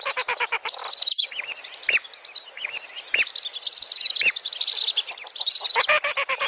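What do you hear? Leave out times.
A flock of lesser and wandering whistling ducks calling.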